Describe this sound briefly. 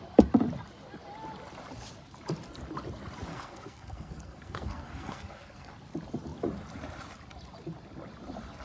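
A single paddle dipping and splashing as a long wooden boat is paddled through the water, in uneven strokes.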